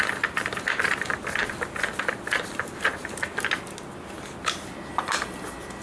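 Small screws and hardware being handled: light, irregular clicking and rattling, with two sharper clicks about four and a half seconds in.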